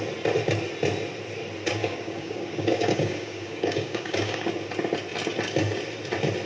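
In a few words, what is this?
fireworks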